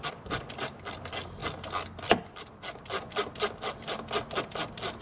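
Hand socket ratchet clicking in a steady run, about five clicks a second, as it backs out a battery tray bolt; one sharper click about two seconds in.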